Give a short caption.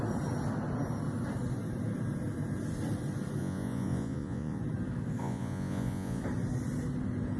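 Deckel FP 4 CC/T CNC tool milling machine running: a steady mechanical hum and whirr.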